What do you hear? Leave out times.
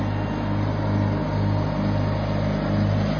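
John Deere 316 garden tractor engine running steadily under load while its mower deck cuts tall grass: an even, continuous drone.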